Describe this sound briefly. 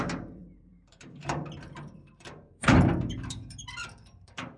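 A key rattling and turning in a sticking padlock.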